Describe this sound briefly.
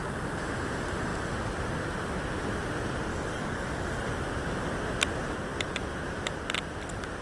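Muddy river water rushing over rocks in whitewater rapids, a steady dense rushing noise.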